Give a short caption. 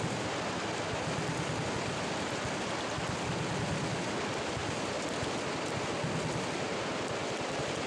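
Massed automatic gunfire from many machine guns firing at once along a shooting line, the shots blurring into one continuous, unbroken roar.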